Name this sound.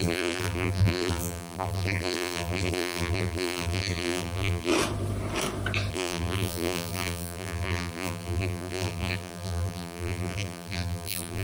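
chewing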